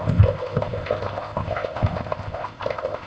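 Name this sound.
water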